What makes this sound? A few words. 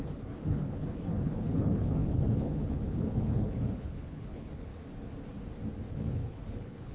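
thunder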